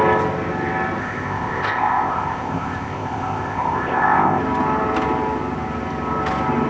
Soundscapes > Urban
Splott - Helicopter Flyby - Cameron Street
fieldrecording, wales, splott